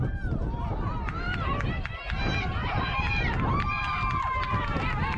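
Spectators at a youth baseball game yelling and cheering, many voices shouting over one another, with one long held shout near the end as a runner slides into home plate.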